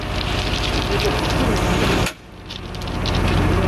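Heavy diesel engine of track-construction machinery running steadily at low revs, with faint clicks over it. The sound drops sharply a little past halfway and builds back over about a second.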